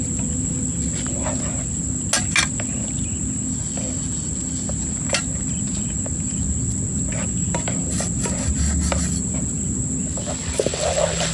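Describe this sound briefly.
Scattered sharp knocks of a cleaver on a wooden chopping board over a steady high-pitched insect drone.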